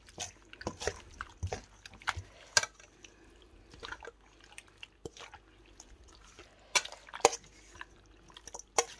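Dressed seafood and vermicelli salad being tossed in a stainless steel mixing bowl: wet squelching of the squid, prawns and noodles, with irregular clicks and taps of the utensil against the steel. The loudest pair of taps comes about seven seconds in.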